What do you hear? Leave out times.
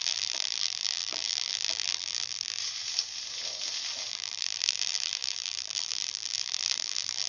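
Onion, garlic, ginger and fenugreek leaves sizzling steadily in hot oil in a non-stick pan as they are sautéed and stirred with a spatula, with a few light knocks of the spatula against the pan.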